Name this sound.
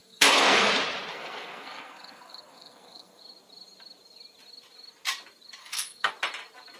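rifle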